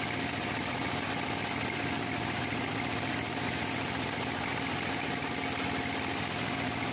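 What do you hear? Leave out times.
Large log band saw mill running steadily.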